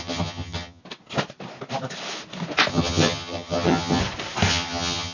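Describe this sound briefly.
A cardboard box being handled on a wooden tabletop: set down and its flaps opened, with scattered knocks and cardboard rustling.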